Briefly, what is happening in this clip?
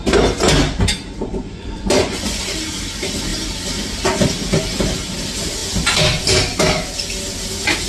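Kitchen clatter.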